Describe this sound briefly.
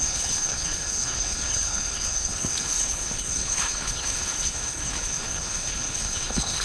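Night insects, chiefly crickets, trilling steadily at a high pitch.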